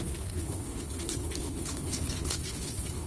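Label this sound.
twigs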